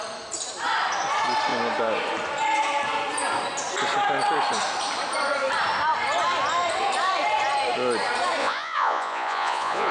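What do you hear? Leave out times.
Basketball being dribbled on a hardwood gym floor, with sneakers squeaking as players cut and stop, and voices from players and spectators, echoing in the large gym.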